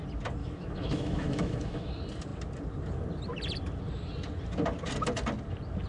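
Coturnix quail giving soft, scattered short calls and chirps, with a small cluster of them about five seconds in, over a steady low background rumble.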